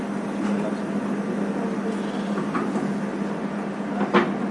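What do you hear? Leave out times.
Small metal hand tools, a wax carving knife and a steel ruler, handled against a dental wax block.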